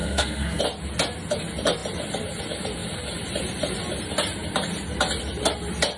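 Metal ladles and spatulas clanking and scraping against steel woks as rice is stir-fried, in irregular sharp strikes, over a steady low roar from the wok station.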